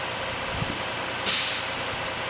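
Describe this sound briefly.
Steady fan-like background noise.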